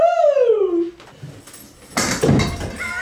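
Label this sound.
human voice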